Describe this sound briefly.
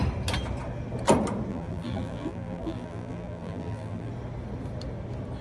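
Cable machine weight stack clanking.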